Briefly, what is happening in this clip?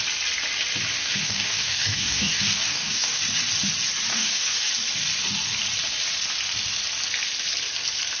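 Fish steaks sizzling steadily as they fry in oil in a frying pan.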